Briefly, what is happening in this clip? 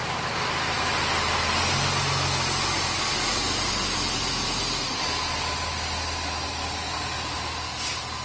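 Pierce fire engine-tanker's diesel engine running as the truck pulls out of the station and drives off.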